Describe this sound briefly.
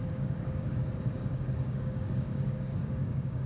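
Steady cabin noise inside an Airbus A320 climbing after takeoff: the drone of its jet engines and rushing air, with a steady hum held underneath.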